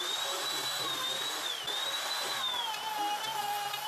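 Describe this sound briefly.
Electric router cutting a groove in an MDF door for an aluminium strip inlay: a high motor whine whose pitch sags and recovers as the bit bites into the board.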